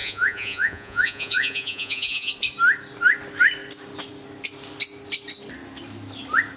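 Aviary birds, lovebirds among them, chirping: runs of short rising chirps at about three a second, and a fast burst of shrill high chirps between about a half and two and a half seconds in, over a faint steady hum.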